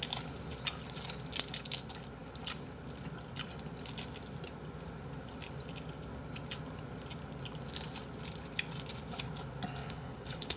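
Plastic film on individually wrapped processed cheese slices crinkling and crackling as it is peeled off by hand, in scattered short crackles.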